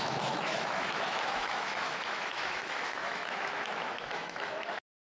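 Audience in a hall applauding, a dense patter of many hands clapping that cuts off abruptly about five seconds in.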